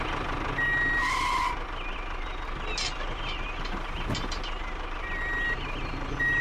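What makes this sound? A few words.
reversing beeper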